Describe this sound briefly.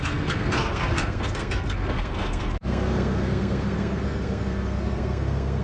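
Nissan Patrol 4x4 driving slowly over rough ground, heard from inside the cab: a steady engine hum under constant rattling and knocking of the body and gear.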